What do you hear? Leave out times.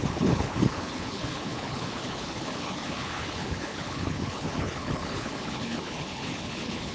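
Wind buffeting the microphone in irregular gusts over a steady hiss of wind and sea waves.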